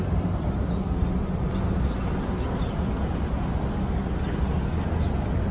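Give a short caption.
Steady low rumble of outdoor city ambience, with distant traffic, heard across an open station forecourt.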